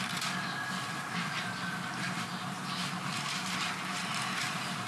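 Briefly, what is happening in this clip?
Scattered soft rustles and small clicks of Bible pages being turned as the congregation looks for the passage, over a faint steady hum.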